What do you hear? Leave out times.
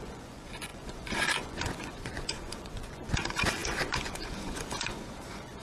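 Handling noise close to the microphone.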